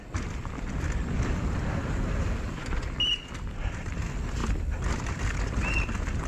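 Downhill mountain bike riding fast over a dirt trail, heard from a GoPro on the rider: steady rumble of wind and tyres on dirt, with repeated knocks and rattles of the bike over bumps.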